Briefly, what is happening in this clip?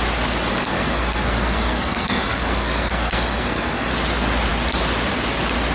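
Clear plastic sealing film being peeled off a cup of sticky HIMI jelly gouache paint: sparse small sharp ticks and crackles, about a dozen, over a steady hiss.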